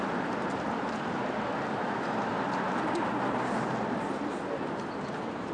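City street ambience: steady traffic noise.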